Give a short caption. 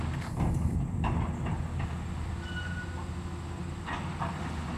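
Volvo tracked excavator's diesel engine running steadily while it loads demolition debris into a dump truck, with scattered clunks and clatter of debris dropping into the truck bed.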